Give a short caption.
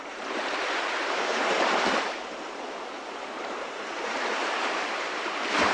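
Small waves lapping and washing up onto a sandy beach. Each wash swells and fades.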